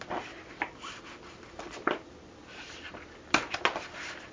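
A paperback book being handled: soft scrapes and light clicks, then a quick cluster of sharp taps about three and a half seconds in as the book is picked up.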